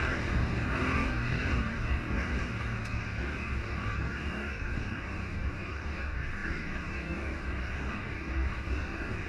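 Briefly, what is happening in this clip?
Yamaha Ténéré 700's parallel-twin engine running steadily as the motorcycle is ridden along.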